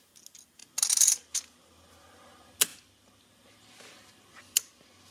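Scattered sharp clicks of poker chips being handled at the table, with a short rustle about half a second in. The strongest click comes about two and a half seconds in, and another follows about two seconds later.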